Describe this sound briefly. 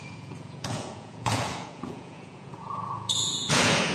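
A basketball bouncing on an indoor court floor.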